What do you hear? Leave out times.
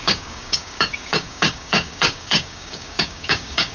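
Gränsfors Bruk Large Swedish Carving Axe taking small, quick chopping cuts into a cherry spoon blank, roughing out its shape.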